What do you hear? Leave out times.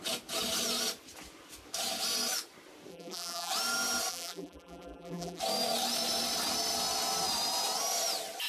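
Cordless drill running in bursts as it drills into the corners of a wooden subwoofer cabinet.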